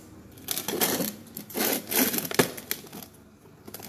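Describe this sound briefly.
Packing material and a plastic tub being handled during unpacking: irregular rustling and crinkling in bursts, with a few sharp knocks.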